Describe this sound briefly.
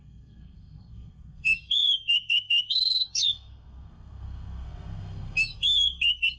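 Orange-headed thrush singing.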